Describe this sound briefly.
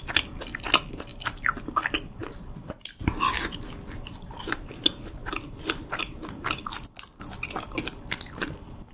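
Close-miked eating sounds: biting, crunching and chewing crispy food.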